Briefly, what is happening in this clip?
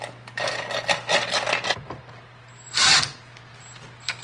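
Hand-tool work on the dash mount.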